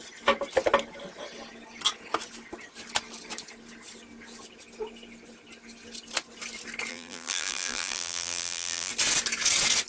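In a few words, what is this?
sanding block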